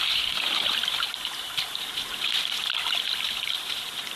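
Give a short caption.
A sockeye salmon thrashing in shallow creek water while held by hand, splashing and sloshing in irregular spells with sharp slaps.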